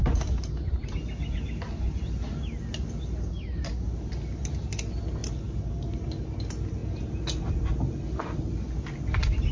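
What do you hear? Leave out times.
Small clicks and clinks of hand tools and metal parts on a Predator 670 engine, with a couple of duller knocks.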